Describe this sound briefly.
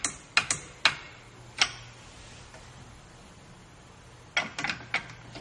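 Sharp metallic clicks and clacks as a hydraulic multi connector, with its quick couplers, is handled and locked onto a loader's coupling plate.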